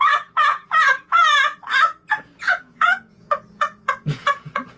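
A boy laughing hard in a high-pitched, rhythmic cackle of quick bursts, about three a second, that grow shorter and thinner toward the end.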